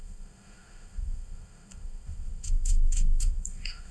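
Nylon paracord being handled and pulled through a knot by hand: low rubbing and bumping from about a second in, with a run of small clicks and ticks in the last second and a half.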